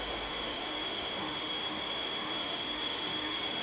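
Geared 15 RPM DC motor of a rotary welding positioner running at its maximum speed setting and turning the chuck: a steady high whine over a lower hum, stopping just before the end.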